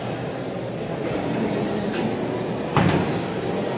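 Steady background hubbub of a large indoor hall, with faint distant voices, and a single sharp knock about two and a half seconds in.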